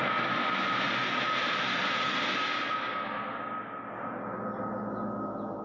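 Monel (stainless) Chinese gong ringing after a single mallet strike: a loud shimmering wash with one steady tone held through it. The high shimmer dies away from about two and a half seconds in, and the ring fades slowly.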